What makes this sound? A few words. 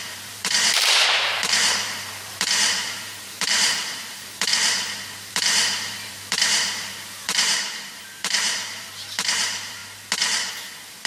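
metronome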